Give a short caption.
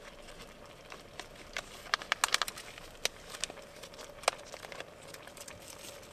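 A plastic pouch of pre-cooked rice being handled and opened, crinkling in irregular crackles, with a few sharper, louder crackles scattered through.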